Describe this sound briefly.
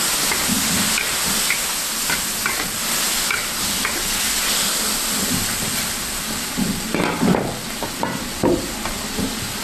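Shrimp and cuttlefish sizzling and bubbling in sauce in a large wok, with a steady hiss.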